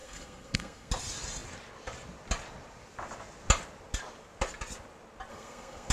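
Kitchen utensils clicking and knocking at uneven intervals, about nine light knocks in all: a spatula against a metal baking pan, then a knife working at the counter.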